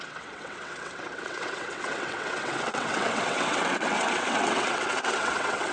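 Hard plastic wheels of a child's ride-on trike rolling and skidding sideways on wet asphalt: a steady grinding rumble that grows louder to about four seconds in, then eases slightly.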